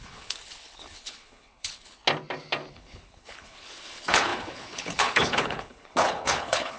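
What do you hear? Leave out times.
Scrap metal shelving and wooden shelf boards clattering and scraping as they are shifted by hand inside a steel skip, with irregular knocks and bangs.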